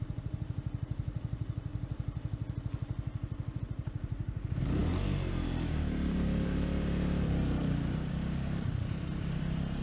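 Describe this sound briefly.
Keeway Superlight 125 motorcycle engine idling steadily.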